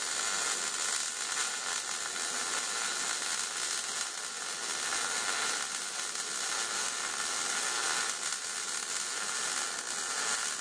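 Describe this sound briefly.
Electric arc welding on steel: a steady crackle from the arc laying one continuous weld bead, held without a break.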